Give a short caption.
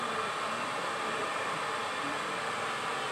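Handheld hair dryer running steadily, blow-drying a man's hair.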